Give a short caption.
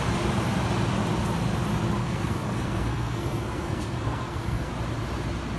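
NJ Transit diesel-hauled commuter train moving through a station.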